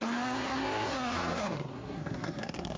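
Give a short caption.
Drag-racing Ford Cortina Mk1's engine launching hard and accelerating, the revs climbing and dropping back at each upshift.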